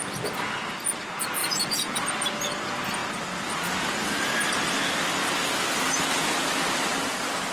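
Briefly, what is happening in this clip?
Hitachi ZX870 excavator's diesel engine working hard with its hydraulics as it digs and slews.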